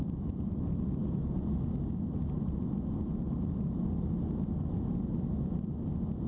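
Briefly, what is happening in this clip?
Airbus A310-325 cabin noise during the takeoff roll: its Pratt & Whitney PW4000-series turbofans at takeoff thrust, heard as a steady, loud, deep rumble inside the cabin.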